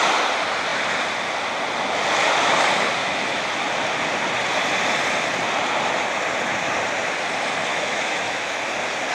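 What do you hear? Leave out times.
Small waves breaking and washing up onto a sandy beach.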